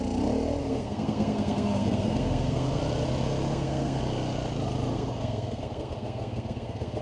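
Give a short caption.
Enduro motorcycle engine running and revving on a steep off-road climb, the revs rising and falling.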